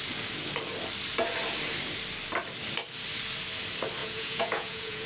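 Fresh fig pieces sizzling in ghee in a nonstick frying pan, under a steady hiss. A wooden spatula stirs them, knocking and scraping against the pan about seven times.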